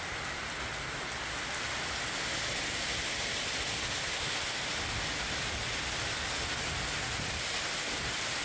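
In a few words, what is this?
rain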